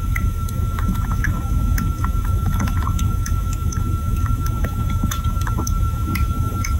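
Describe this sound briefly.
Kitten suckling milk from a bottle nipple: faint, irregular wet sucking and smacking clicks.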